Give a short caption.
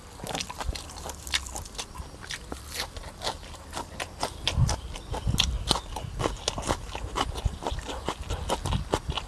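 Close-up chewing and crunching of leaf-wrapped food and fresh vegetables, with small clicks and rustles of leaves being handled.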